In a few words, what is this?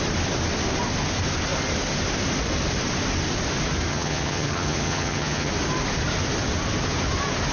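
water slide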